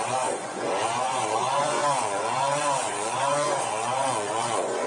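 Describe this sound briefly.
Sawmill engine running.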